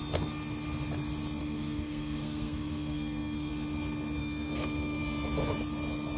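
Hydraulic slide-out pump motor of a fifth wheel running steadily as the bedroom slide-out retracts, a steady hum that cuts off at the end when the slide is fully in.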